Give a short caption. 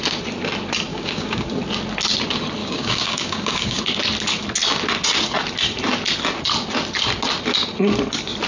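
Crispy deep-fried pork knuckle skin being bitten, chewed and pulled apart, with a constant run of sharp crackles and crunches close to the microphone.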